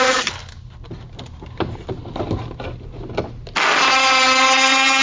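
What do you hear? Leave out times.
Power driver spinning out the two 10 mm bolts that hold a Jeep JL's inner fender liner: a brief burst.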